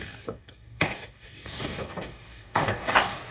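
Large sheets of painting paper being handled and shuffled, rustling, with a sharp tap about half a second in and a louder flurry of rustling around two and a half seconds in.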